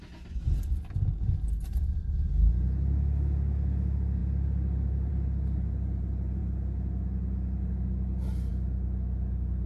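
2001 Toyota Tacoma engine started with the key. Keys jangle, the starter cranks for about two seconds, the engine catches and settles into a steady fast idle without stumbling. This is its first start after a fuel filter change, with the fuel system depressurized beforehand.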